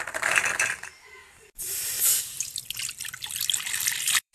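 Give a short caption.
Water being poured and splashing into an aluminium kadai, heard in short clips that start abruptly.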